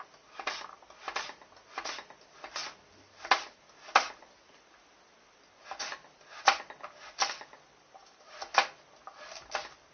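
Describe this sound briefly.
Kitchen knife chopping a carrot on a plastic cutting board.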